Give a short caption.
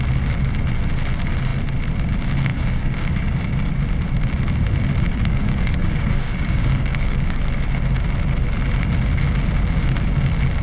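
A car driving on a wet road, heard from inside the cabin: a steady drone of engine and tyre noise.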